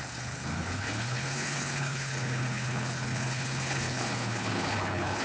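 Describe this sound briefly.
Drag car's engine revved up and held at high revs for a burnout, the rear tyres spinning and smoking.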